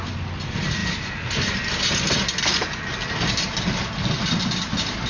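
A steady low rumble of a nearby engine and street traffic, with quick clicks and crackles of crisp fuchka shells being broken open and filled, thickest around the middle.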